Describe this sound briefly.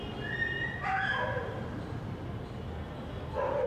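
Animal cries.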